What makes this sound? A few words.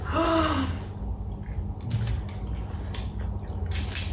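woman's voice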